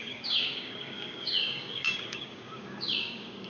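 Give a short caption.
A bird calling over and over.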